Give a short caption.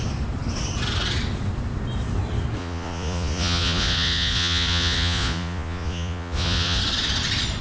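Chicks peeping in many short high chirps, with lower calls from a hen.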